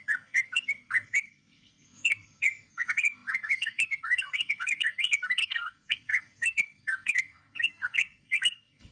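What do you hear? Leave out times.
Yellow-vented bulbul (trucukan) singing.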